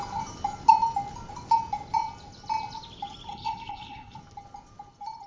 Duruelo de la Sierra, Soria, Spain - Castroviejo
Paisagem sonora de Castroviejo em Duruelo de la Sierra. Mapa Sonoro do Rio Douro. Castoviejo in Duruelo de La Sierra, Soria, Spain. Douro River Sound Map.
10 May 2013